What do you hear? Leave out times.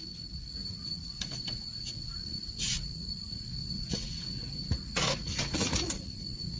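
Insects trill steadily in the surrounding forest, a single high unbroken tone.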